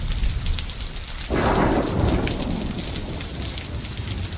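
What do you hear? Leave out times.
Dense crackling hiss over a low rumble.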